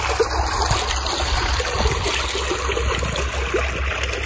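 Water from a spring flowing and trickling steadily, with a low steady rumble underneath.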